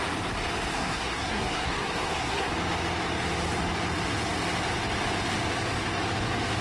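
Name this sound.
diesel engine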